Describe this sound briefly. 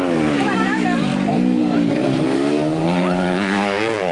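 Racing underbone (bebek) motorcycles on a dirt track, their engines revving hard, the notes rising and falling repeatedly as the riders accelerate and change gear, several bikes overlapping.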